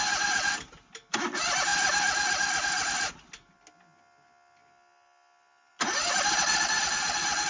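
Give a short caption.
The mini skid steer's 739 cc engine being cranked by its electric starter.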